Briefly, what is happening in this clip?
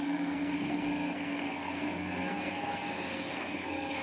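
Komatsu PC200 hydraulic excavator's diesel engine running steadily under working load, with a steady whine over it, as the bucket digs and lifts garbage and earth.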